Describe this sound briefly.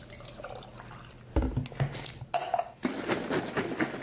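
Cold brew coffee poured from a bottle over ice cubes in a glass jar, with sharp clinks of ice and glass.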